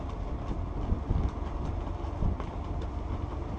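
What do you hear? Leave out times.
Wind buffeting the microphone on the open deck of a ship under way, over a steady low rumble from the ship.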